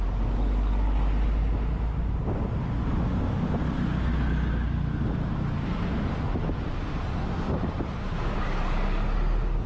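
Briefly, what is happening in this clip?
Motor scooter running on the road in traffic: steady engine, wind and tyre noise, with the low sound of nearby cars and a truck.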